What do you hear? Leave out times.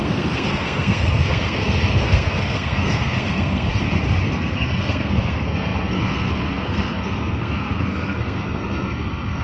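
Freight train's empty double-stack well cars and tank cars rolling past on the rails, a steady rushing noise with some clicks from the wheels.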